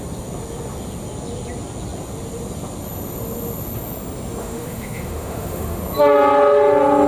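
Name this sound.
train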